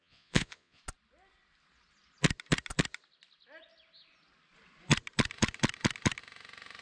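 Airsoft gunfire: sharp clicking shots, a couple singly at first, then rapid bursts of four or five, with faint distant voices in between. A steady buzz rises just before a last pair of shots near the end.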